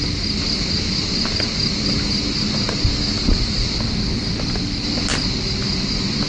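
Crickets chirring in a steady high trill over a low hum, with a few sharp slaps of flip-flop footsteps, the loudest about three seconds in.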